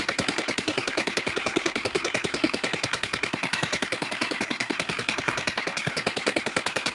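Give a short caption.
1953 Teijo 3 hp single-cylinder marine inboard engine running steadily with a fast, even firing beat.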